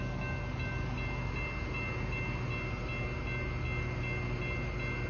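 Railroad grade-crossing warning bell ringing in a fast, even repeat over a steady low rumble.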